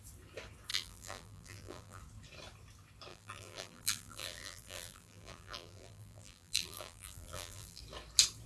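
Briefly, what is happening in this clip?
A person chewing a mouthful of food with closed lips, giving irregular crunching and wet mouth clicks.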